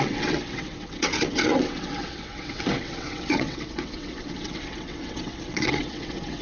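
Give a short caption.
Flat metal spatula stirring and scraping chicken curry in an aluminium pot, with irregular clinks against the pot's side over a steady sizzle of the simmering curry.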